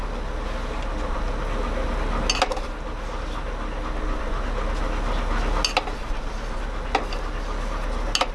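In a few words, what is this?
chopsticks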